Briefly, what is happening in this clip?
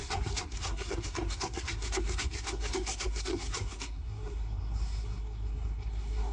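A Marugame Shake Udon plastic cup of noodles and toppings is shaken hard, and the contents rattle fast and densely against the lidded cup. There are two bouts of shaking.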